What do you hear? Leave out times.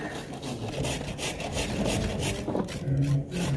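Carrots being grated by hand on a grater.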